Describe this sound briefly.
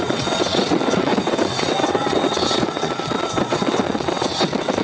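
Fireworks barrage: many fountains and shells crackling and popping at once in a dense, unbroken stream, with a thin, steady high whistle held through it.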